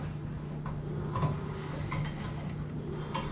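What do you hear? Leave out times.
Scattered light clicks and clinks from handling the straps and hardware that hold a truck's fuel tank up under the frame.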